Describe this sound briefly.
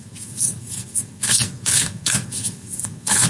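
A deck of oracle cards shuffled by hand.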